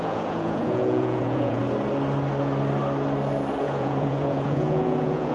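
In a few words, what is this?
keyboard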